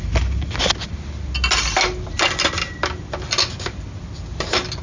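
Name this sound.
dipstick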